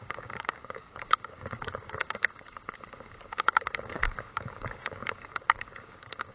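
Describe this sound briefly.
Rain in wet woodland: a steady hiss of falling rain with many irregular sharp taps and knocks, drops and wet leaves striking the camera as it is moved through the undergrowth.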